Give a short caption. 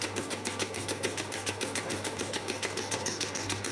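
Scratch-built model column mill engine running at a steady speed, driving a model printing press: a rapid, even beat of short clicks with no change in pace.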